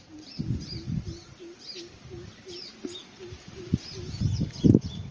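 Small birds chirping outdoors, short high calls repeating about twice a second, over a low call repeated about three times a second. A few soft knocks from hands and a knife being handled, the loudest a thump about four and a half seconds in.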